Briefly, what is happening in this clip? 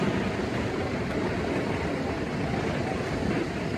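Freight train cars, covered hoppers and tank cars, rolling past: a steady rumble of wheels on rail.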